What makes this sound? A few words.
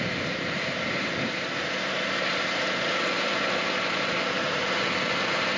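tractor engine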